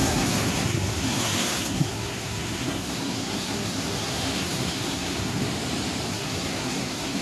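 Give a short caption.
Sea surf breaking on a rocky shore, with foaming water rushing and draining through the gaps between the rocks as a steady rush. Wind buffets the microphone.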